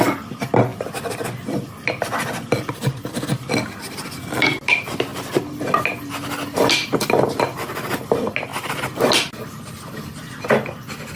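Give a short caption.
Irregular light knocks, clicks and scrapes of hand work on wooden pieces.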